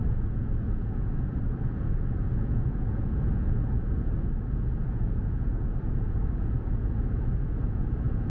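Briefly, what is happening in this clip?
Steady low rumble of a car driving: tyre and road noise with the engine underneath, even throughout with no sudden events.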